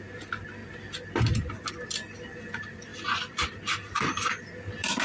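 A vacuum pack in a cardboard sleeve being handled and cut open with a kitchen knife over a plastic cutting board: scattered clicks and taps, a soft thump about one and a half seconds in, and light crinkling of the packaging.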